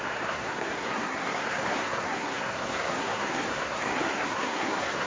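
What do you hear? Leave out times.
Large hailstones falling hard on leaf litter, soil and trees: a dense, steady hiss and patter.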